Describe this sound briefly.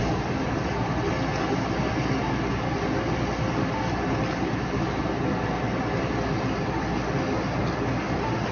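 Marine engines running steadily at close range, with a faint steady hum, mixed with water churning against the hull as a pilot boat holds alongside a ship.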